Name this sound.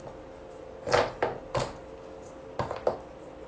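glass pieces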